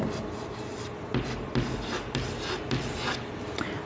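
Chalk writing on a blackboard, faint, with a handful of short sharp taps and strokes as figures are written.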